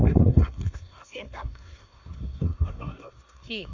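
A dog giving three or four short whines and yips that rise and fall in pitch. A loud rushing noise fills the first half-second.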